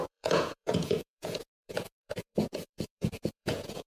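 A run of short, irregular knocks, taps and scrapes as a GFCI outlet and its mounting screws are handled and lined up against an electrical box.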